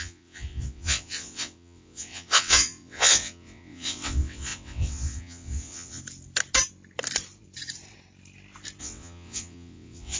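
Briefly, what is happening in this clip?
Manual staple gun driving staples through chicken wire into a wooden 1x2 board.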